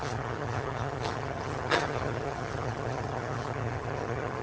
gorod Vorkuta, République des Komis, Russie - weather report
Strong wind and snow in Vorkuta.